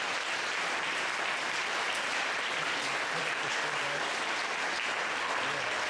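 Audience applauding steadily: dense, even clapping from a large crowd in an auditorium.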